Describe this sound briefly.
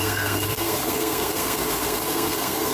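Bread pieces shallow-frying in oil in a nonstick pan on low heat: a steady sizzle with a few small pops.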